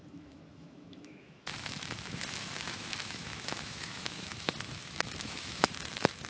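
Wood campfire crackling: a steady hiss with scattered sharp pops, a few of them loud near the end, starting suddenly about two seconds in after a quiet stretch.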